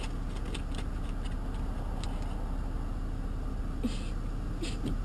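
Car engine idling as a steady low hum in the cabin, with light clicks and crackles of a paperboard sandwich box being opened and handled.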